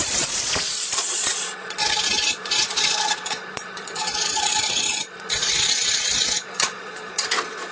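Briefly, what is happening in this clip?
Angle grinder grinding down the welds on a motorcycle exhaust pipe, a steady harsh rasp.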